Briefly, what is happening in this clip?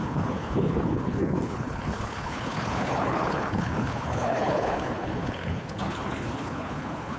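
Street traffic.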